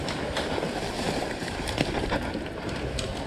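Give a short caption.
Rough, uneven scraping and rustling with many short knocks, and wind buffeting the microphone. No engine is running.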